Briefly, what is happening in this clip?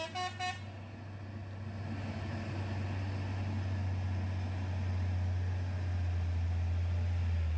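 Hino 500 truck's diesel engine labouring steadily up a steep climb.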